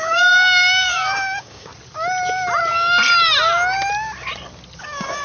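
Newborn Karakachan puppy crying: three long, high, mewing cries, each held for a second or two and falling away at the end, with short pauses between.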